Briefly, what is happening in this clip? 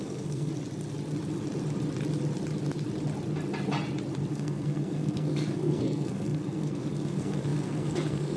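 Stir-frying in a wok.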